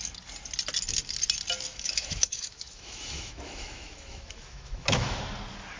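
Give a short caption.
Metal jangling and clicking of a bicycle lock being fastened around a pipe.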